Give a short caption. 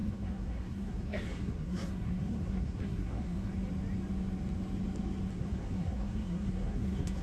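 Boeing 737-700 cabin while taxiing: a steady low rumble of the CFM56-7B engines at taxi power and the airframe rolling over the taxiway, heard through the cabin wall.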